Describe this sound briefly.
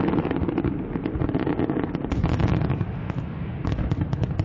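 Large fireworks display: shells bursting in quick succession, deep booms mixed with sharp bangs and crackling.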